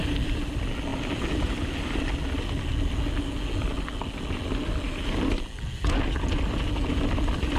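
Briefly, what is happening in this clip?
Trek Fuel full-suspension mountain bike riding fast down a dirt singletrack, heard through a small action camera: loud, steady wind rumble on the microphone mixed with tyre noise on the dirt and the bike rattling, broken by a few brief lulls.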